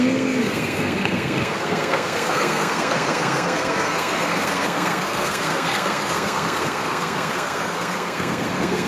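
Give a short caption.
Model subway train running along an elevated layout track.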